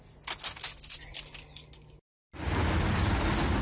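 A handful of light clicks and jangles, then, after a short dropout, steady outdoor background noise with a low rumble.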